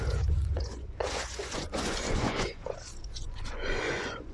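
Close-miked chewing and eating sounds of people eating rice and pork by hand, with fingers scraping and mixing rice on their plates, in irregular short bursts over a steady low hum.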